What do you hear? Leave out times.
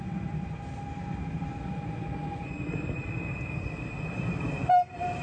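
Stadler FLIRT electric multiple unit pulling into the platform and slowing to a stop, with a low rumble of wheels on rail under the steady whine of its electric traction drive.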